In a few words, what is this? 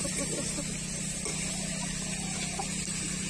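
chicken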